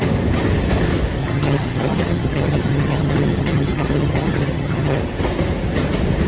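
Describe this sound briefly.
381-series Yakumo limited express electric train moving at low speed onto a siding, its wheels clattering over rail joints and points in an irregular run of clicks over a steady rumble.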